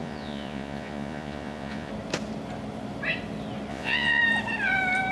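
Miniature schnauzer whining: a short high cry about three seconds in, then a long drawn-out one of about two seconds that drops in pitch at the end. A single sharp click comes before the cries, and a steady low hum runs underneath.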